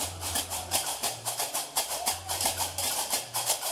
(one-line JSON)
{"title": "Marrakech: Trance gnouwa party/ Trance Gnouwa Abend", "latitude": "31.63", "longitude": "-7.99", "altitude": "466", "timezone": "Europe/Berlin"}